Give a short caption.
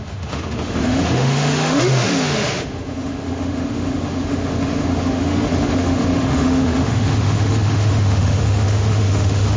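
Two bracket drag cars. Their engines rev as a burnout ends.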